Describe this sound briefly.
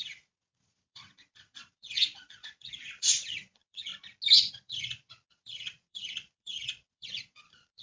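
Small birds chirping in the background.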